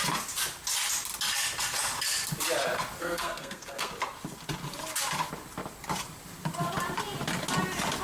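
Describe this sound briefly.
Irregular clicks, rustles and scrapes from hands and pliers working stiff 12-gauge wire into a plastic electrical box and fitting the box into a drywall cutout.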